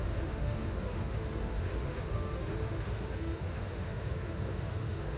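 Steady rush of water from a waterfall cascade tumbling over rocks, an even noise that does not change.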